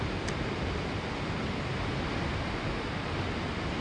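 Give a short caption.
Fast river current rushing through rapids, a steady rush of water that holds at an even level throughout.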